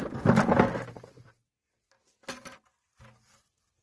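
Freshly dug carrots tumbling out of a stainless steel pan into a plastic bucket: a dense clatter of knocks lasting about a second and a half, then two brief soft knocks.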